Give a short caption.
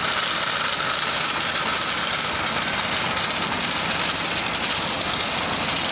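Engine of a Ford Super Duty dually pickup running steadily as the truck creeps forward with a loaded trailer behind it, with a steady high whine over the engine noise.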